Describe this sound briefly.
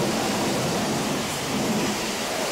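High-pressure wash wand fed by a steam jenny spraying water against a bus's front axle and undercarriage: a loud, steady rushing hiss.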